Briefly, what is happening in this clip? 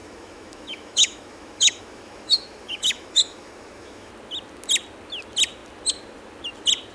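House finch call notes.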